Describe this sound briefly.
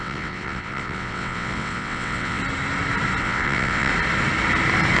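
Motorcycle ridden at highway speed: the engine runs under heavy wind rush on the microphone, its note drifting up and down with the throttle.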